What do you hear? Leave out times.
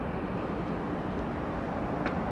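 McDonnell Douglas MD-11 three-engine jet landing, its engines a steady rumble on the approach and touchdown.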